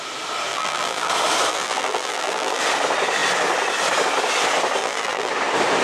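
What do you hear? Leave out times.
Train running on the rails, its wheels clacking over rail joints with a steady rolling hiss.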